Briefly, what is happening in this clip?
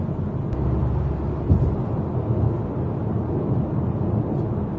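Steady road and engine noise of a moving car, heard from inside the cabin through a dash cam's microphone.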